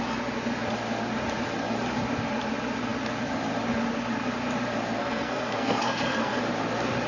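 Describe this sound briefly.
A small engine running steadily, the motor of a cassava grating machine, with a few faint clicks over it.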